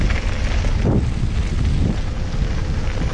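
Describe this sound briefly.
Wind buffeting the microphone of a camera mounted on a moving recumbent trike, over a steady rumble and crackle of tyres rolling on a gravelly dirt trail.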